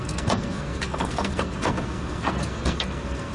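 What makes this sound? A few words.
metal clanking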